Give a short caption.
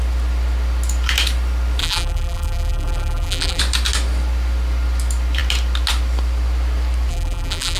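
Computer keyboard typing in short, irregular runs of keystrokes with brief pauses between, as the names of participants are tagged.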